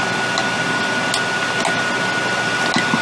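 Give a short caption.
Small, sharp, irregular clicks and taps of wire connectors and cables being handled and plugged in inside a laser projector's chassis.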